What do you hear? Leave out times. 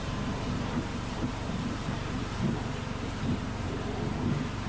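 Pressure washer spraying water against a mud-caked grain truck's undercarriage and wheels: a steady hiss of spray over a constant engine hum.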